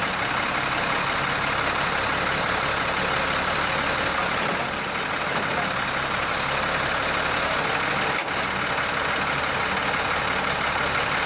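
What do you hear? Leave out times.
Diesel engine of a 2002 International 4800 dump truck idling steadily, with a few short clanks and knocks from the front snowplow as it is angled.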